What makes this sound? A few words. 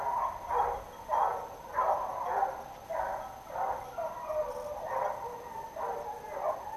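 dog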